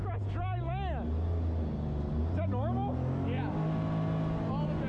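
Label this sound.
jet boat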